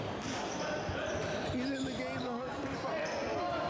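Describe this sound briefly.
Basketball game sounds in a large echoing gym: a ball bouncing on the hardwood court amid players' and onlookers' shouts and chatter.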